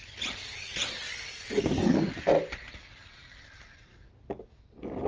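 Plastic toy cars rolling down a cardboard ramp with a rattling hiss of wheels on cardboard, then knocking and clattering as they land among other toys in a metal basin; a sharp click comes about four and a half seconds in and another clatter near the end.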